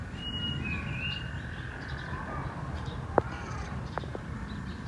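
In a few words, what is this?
bird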